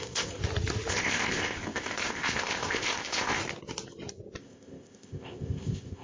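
Paper-and-plastic packaging of new wired earphones being torn open and crinkled, with sharp clicks. The handling then turns fainter as the earphone cable is pulled out, and the sound cuts off abruptly about six seconds in.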